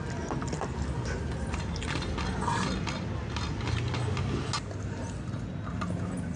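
Scattered sharp clicks and light taps of a meal being eaten by hand, over a low steady background hum.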